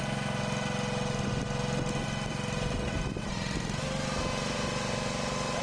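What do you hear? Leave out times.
The small gasoline engine of a 5.5 hp Huskee 27-ton log splitter running steadily at constant speed.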